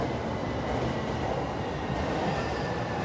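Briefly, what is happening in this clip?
JR East E231 series 1000 electric commuter train pulling away from the platform, its inverter-driven traction motors whining. Several tones climb steadily in pitch as it gathers speed, over a growing rumble of wheels on rail.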